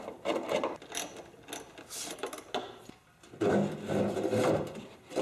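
Hex screwdriver working the screws of a gas water heater's sheet-metal burner access cover, with metal scraping and rattling. The rattling gets louder past the halfway point and ends in a sharp knock near the end.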